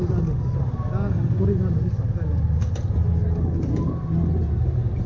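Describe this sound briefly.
A vehicle engine running steadily, with road noise, as the vehicle travels along a street.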